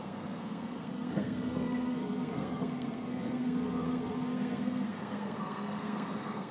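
Running sound inside a Tobu 30000 series electric train car fitted with experimental permanent-magnet synchronous traction motors: the rumble of the wheels on the rails under a steady motor and inverter whine, which drops slightly in pitch about four and a half seconds in.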